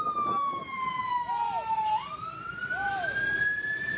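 A siren wailing in a slow rise-and-fall cycle: its pitch falls for about two seconds, snaps back up a little after the midpoint and climbs again until near the end. It sounds over continuous traffic and crowd noise.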